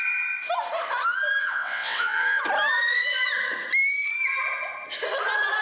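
Young women's voices shrieking long, very high-pitched held notes, several in a row and overlapping, each scooping up or sliding at its start and end: a "dolphin" high-note shriek.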